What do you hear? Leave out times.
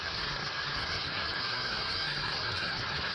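Model train running on three-rail tubular track, heard up close from the camera car being pushed along it.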